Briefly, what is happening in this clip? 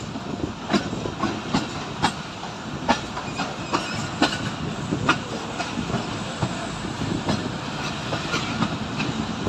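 Subak Raftar Express railcar train running at speed, heard from an open coach door.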